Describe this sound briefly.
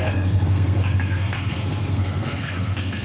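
HGMU-30 diesel locomotive passing close by.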